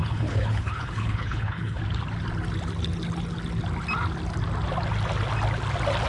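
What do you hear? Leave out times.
Water splashing and lapping against a kayak's hull as it moves, over a steady low hum.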